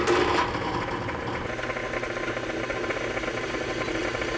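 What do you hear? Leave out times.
Benchtop drill press running, its bit boring holes through a steel plate clamped in a drill-press vise: a steady motor hum with the grind of the cut.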